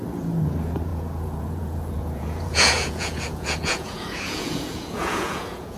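Cat hissing at another cat: a quick run of short, sharp hisses about two and a half seconds in, then a longer breathy hiss a second or so later.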